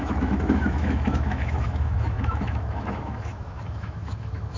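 Irregular light clicks and clinks of hand tools working on metal, over a steady low hum.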